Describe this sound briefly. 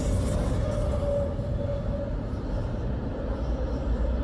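Freight train cars rolling past on curved track: a steady low rumble of wheels on rail with a steady wheel squeal.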